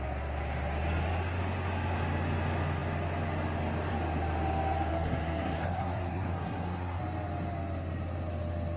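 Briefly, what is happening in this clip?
Caterpillar D6G crawler bulldozer's diesel engine running under load as it pushes dirt.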